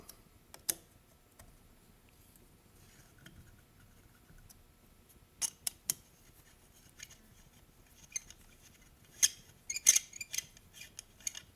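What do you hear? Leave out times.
Sporadic metallic clicks and clinks of a hex key working out the two 4 mm bolts that hold the muffler on a two-stroke string trimmer engine.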